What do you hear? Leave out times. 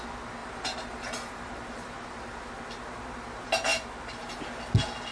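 Ice clinking in a large handled tumbler of iced water as it is lifted and drunk from through a straw, with a few short clinks.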